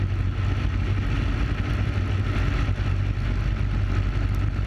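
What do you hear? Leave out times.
Briggs & Stratton Animal single-cylinder four-stroke kart engine running flat out at racing speed, a steady, unbroken note.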